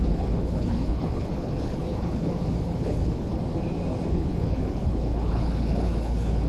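Running noise of a Tokyu 8500 series electric train heard from inside the car as it slows along a station platform: steady motor and wheel rumble, with a low hum growing stronger about five seconds in.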